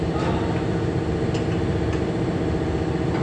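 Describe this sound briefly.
Steady low mechanical drone of running machinery, with a few light clicks of metal parts being handled.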